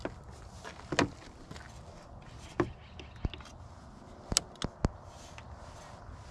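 Several sharp plastic clicks and knocks as a portable jump starter and its clamp cable are handled and the cable's plug is pushed into the jump pack, ready to jump a dead battery. They come in an irregular series over a steady low background rumble.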